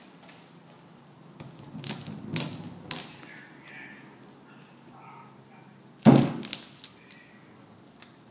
onion rolling on counter and on wood table
food, onion, roll